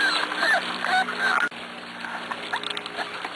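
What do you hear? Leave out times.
Six-week-old corgi puppies whimpering and squeaking in short high notes that bend up and down, with scattered light clicks.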